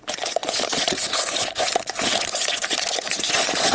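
Holographic foil packets crinkling as they are pulled and wrestled out of a tightly packed plastic container, with many small crackles and a brief pause just after the start.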